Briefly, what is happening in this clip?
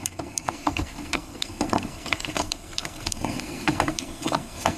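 Irregular small clicks and ticks of a screwdriver working the terminal screw of a 20 amp two-pole circuit breaker, with the wire being handled inside the metal breaker panel.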